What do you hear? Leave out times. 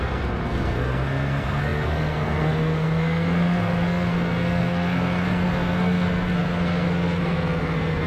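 1979 Scorpion Whip snowmobile's Cuyuna 440 two-stroke twin engine running under way.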